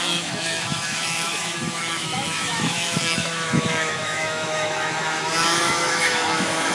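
A small engine or motor running steadily, its hum wavering slightly in pitch, with a few short knocks mixed in.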